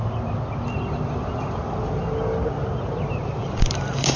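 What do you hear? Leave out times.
A body falling onto dry leaves.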